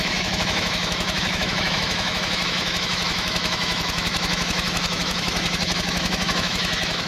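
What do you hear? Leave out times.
Homemade circular saw bench with a large steel blade ripping an old mahogany log lengthwise.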